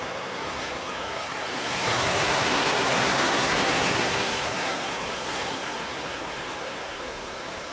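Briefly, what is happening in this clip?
Ocean surf.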